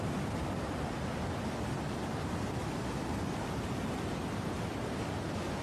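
Swollen brown floodwater rushing down a river, a steady, even rush of water with no breaks.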